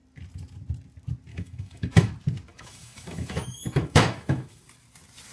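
Plastic bags rustling and bumping as they are moved about in a fridge, with guinea pigs wheeking: a few short high squeals midway and a rising squeal near the end.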